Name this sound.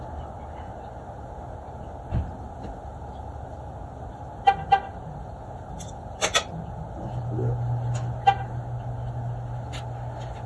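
vehicle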